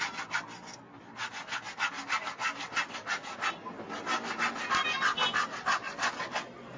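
Hand saw cutting through a wooden block in rapid back-and-forth strokes, in three runs broken by short pauses about one second and three and a half seconds in; the sawing stops a little before the end.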